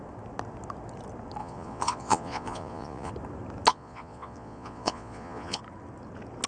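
Mouth sounds of someone chewing a soft chili-mango chewy candy: scattered sharp wet clicks and smacks over a low hiss, the loudest about three and a half seconds in.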